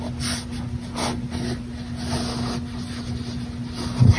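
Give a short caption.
A pen scratching across sketchbook paper in faint, irregular strokes as lines are drawn, over a low steady hum.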